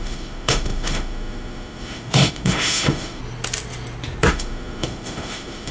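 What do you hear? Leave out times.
Scattered light clicks and taps of a clear plastic toploader and card being handled and set down on a wooden tabletop.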